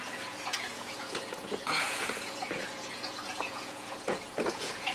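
Hands handling electrical wire against a plastic tackle box lid: scattered small clicks and taps, a brief rustle about two seconds in, and one sharp click a little past four seconds.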